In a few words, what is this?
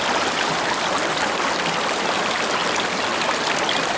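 water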